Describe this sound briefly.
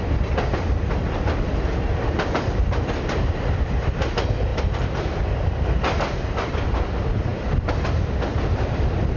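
Train running over a steel trestle viaduct, heard from aboard: a steady low rumble with the wheels clicking over rail joints.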